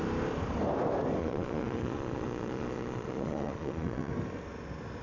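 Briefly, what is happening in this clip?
KTM adventure motorcycle engine running steadily under way, heard through the rider's mics with wind noise.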